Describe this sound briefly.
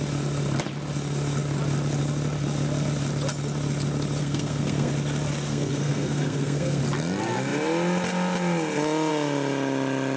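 Portable fire-sport pump engine running hard.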